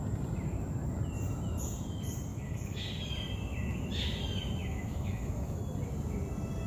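A bird calling in a run of short repeated chirps, about one and a half to four and a half seconds in, over steady low outdoor background noise.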